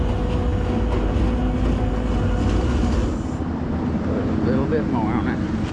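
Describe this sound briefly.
Rollback tow truck's engine running steadily to power the winch while a broken-wheeled trailer is pulled up the tilted deck.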